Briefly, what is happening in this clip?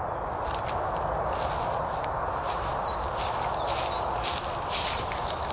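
Crackling rustles over a steady background hiss, from handling and moving about on dry leaf litter.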